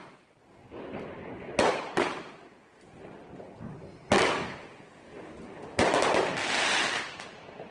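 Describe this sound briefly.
Aerial fireworks going off.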